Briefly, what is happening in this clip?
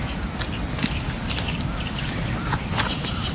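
Steady, high-pitched insect chorus.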